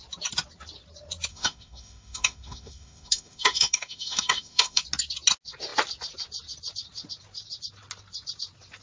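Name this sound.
dividing head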